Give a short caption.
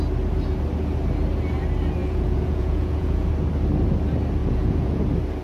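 A canal boat's engine running steadily, a low hum with a steady droning tone above it.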